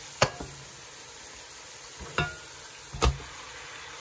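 Onion-tomato masala sizzling softly in a nonstick pot as raw chicken pieces are tipped in. A handful of sharp knocks and clatters come from the spoon and the chicken landing in the pot, the loudest about three seconds in.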